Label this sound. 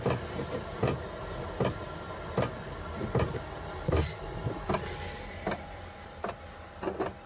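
diesel heater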